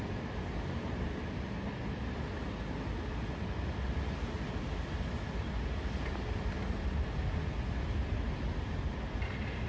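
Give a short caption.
Distant harbour fireworks: a continuous low rumble of bursts.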